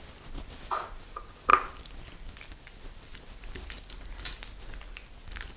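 Hands kneading, pressing and pulling freshly mixed So Slime: a string of soft wet squelches and sticky clicks. The slime is still watery and tacky, not yet kneaded through, so it clings to the fingers.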